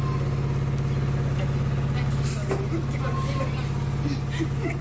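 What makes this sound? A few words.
engine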